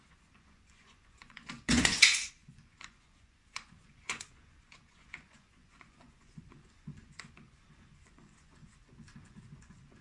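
Scattered small clicks and light scraping of a threaded track-tension gauge being screwed in by hand through a snowmobile track, with one louder half-second scrape about one and a half seconds in.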